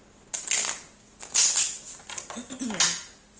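Tarot cards being shuffled out of frame in several short rustling bursts, followed by a cough near the end.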